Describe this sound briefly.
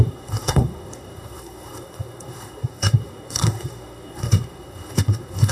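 A metal spoon scraping seeds and stringy pulp out of a halved raw butternut squash.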